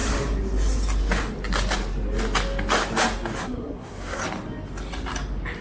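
A run of short, irregular scraping strokes, a few a second, from kitchen work with a tool on a hard surface, over a steady low hum.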